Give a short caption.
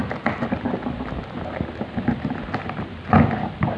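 Corrugated cardboard box being torn and pulled open by hand: crackling rustles of cardboard and packing tape, with a few sharp knocks.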